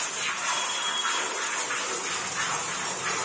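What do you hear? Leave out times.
Cow being milked by hand.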